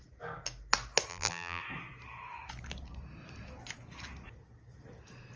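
Handling sounds of dough being made by hand: about four sharp clicks and knocks in quick succession between a half and one and a half seconds in, then a short rustling noise.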